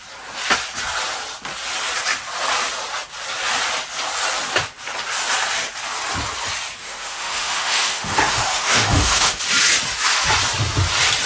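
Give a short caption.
Paintbrush brushing lime whitewash onto a stove.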